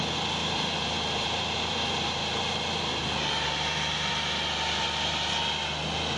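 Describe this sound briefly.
Massey Ferguson 260's three-cylinder diesel engine working hard under heavy load as it strains to pull a loaded sugarcane trolley whose wheels are sunk in soft, wet ground. The engine note dips and rises a few times.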